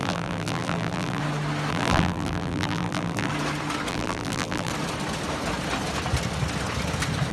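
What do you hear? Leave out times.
Enerpat automatic aluminium can (UBC) baler running: a steady hum from its hydraulic pump motor over a dense clatter of small clicks and rattles.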